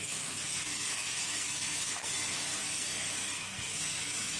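Cordless drill-driver's small electric motor running steadily with a high whir.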